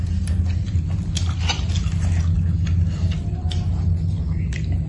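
Small cooked clam shells clicking and tapping as they are handled and picked open by hand, with some chewing, over a steady low hum.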